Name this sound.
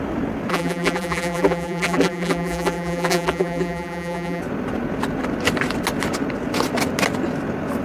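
plastic bag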